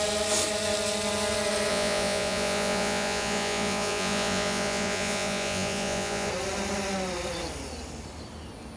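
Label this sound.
drone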